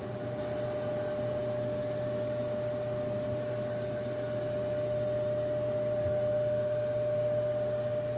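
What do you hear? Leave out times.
Haas DS-30Y CNC lathe running with a spindle turning at steady speed: a steady whine over a low machine hum.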